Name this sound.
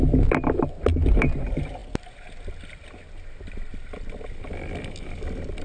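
water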